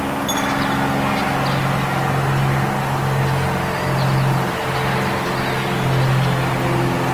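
A steady low drone of several held tones, shifting a few times, with a few faint, short chirps of small birds over it.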